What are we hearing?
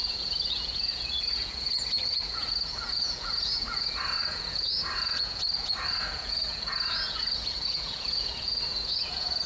Soundscapes > Nature
Grillons Chateau Matin
Crickets (or more generally orthoptera) in the morning in the village of Chateau, Bourgogne, France. Birds in the background (among them, blackbirds, black redstart, blackcap, chaffinch, pigeons, a rooster). Some light sounds of nearby sheep. Passing car, a plane, some light wind. 2xEM272 electret mics in ~1m AB stereo.
crickets, insects, orthoptera, morning, field-recording, dawn